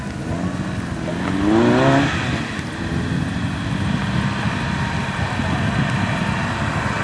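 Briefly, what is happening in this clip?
Renault Clio RS four-cylinder engine revving and easing off as the car is driven hard through a cone slalom.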